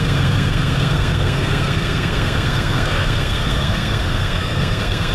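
Peterbilt 379 semi truck's diesel engine running steadily at highway speed, heard inside the cab over steady road and wind noise.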